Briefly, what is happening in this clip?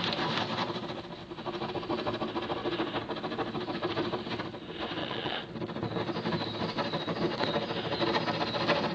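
Pen nib scratching across paper in fast, continuous circular scribbling strokes, with a few brief pauses. A faint steady hum sits underneath.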